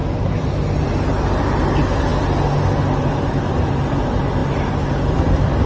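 Mahindra Bolero Neo's three-cylinder diesel engine running steadily on the move, with the road and wind noise of driving.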